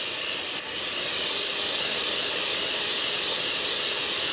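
Electric hand mixer running steadily as its beaters whisk egg yolks with sugar in a glass bowl, with a brief dip about a second in.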